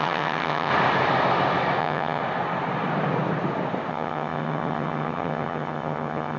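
Locomotive-hauled passenger train going away, the wheel-on-rail rumble of its coaches fading steadily as the tail of the train recedes.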